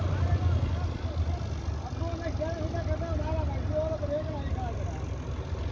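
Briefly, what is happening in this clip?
Tractor diesel engines working hard under heavy load as one tractor, chained to a tractor stuck in sand, tries to drag it out.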